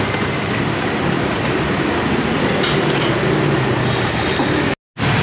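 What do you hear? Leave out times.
Steady rumbling noise at a hủ tiếu stall's cooking station, where noodles are stirred in a steaming pot of boiling water, with a few light clinks of utensils.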